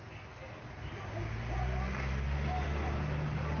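A low, steady rumble that grows louder about a second in, with a faint light knock partway through.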